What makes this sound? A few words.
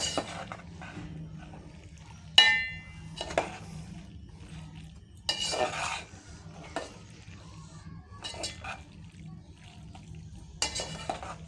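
spoon and pot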